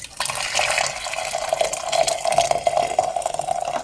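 Warm water poured in a steady stream into a ceramic container holding whole rosehips, starting about half a second in, splashing and filling with an even pitch.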